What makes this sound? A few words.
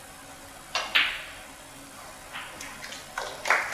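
snooker balls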